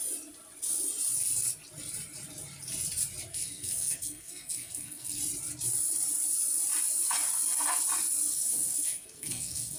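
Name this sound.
kitchen tap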